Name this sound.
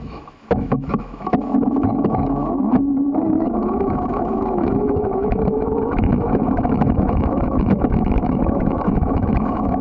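motorbike engine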